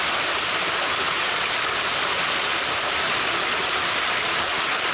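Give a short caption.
Small waterfall splashing over rocks into a shallow pool: a steady, continuous rush of falling water.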